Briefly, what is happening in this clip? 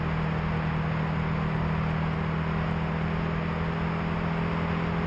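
Steady engine hum and rushing road and wind noise from a vehicle cruising at a constant speed, heard from on board; the engine note holds one pitch throughout.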